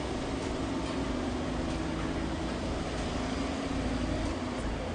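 Street traffic: car and truck engines idling in a queue of stopped vehicles, a steady low rumble with a faint hum.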